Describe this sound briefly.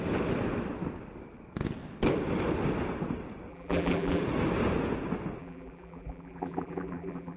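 Europyro EP-4007B Willows Galaxy, a 19-shot 30 mm compact firework cake, firing.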